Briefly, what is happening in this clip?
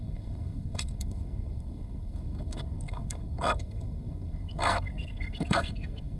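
Scattered snips, clicks and rustles from scissors cutting the roots and branches of an uprooted bidara (Indian jujube) sapling while it is handled.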